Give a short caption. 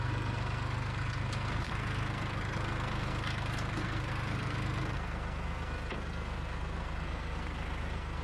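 Ford 1710 tractor's three-cylinder diesel engine running steadily.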